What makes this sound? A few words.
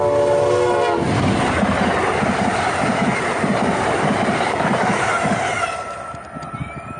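train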